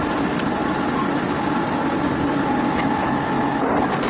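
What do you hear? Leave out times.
Metal lathe turning a large bronze ring: the tool cutting with a steady hiss over the whine of the machine's gears as short chips fly off.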